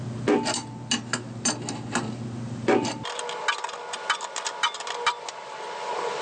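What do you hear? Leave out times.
Scattered metal clinks and taps of an adjustable wrench and vise-grip pliers against the pressure switch's brass fitting as the old switch is unscrewed from its standpipe. A steady low hum runs underneath.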